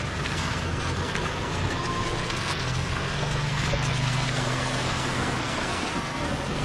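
Off-road SUV's engine running with a steady low drone under a constant rushing hiss, with no clear change in pitch.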